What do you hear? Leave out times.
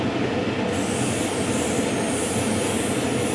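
Spray booth extractor fan running steadily.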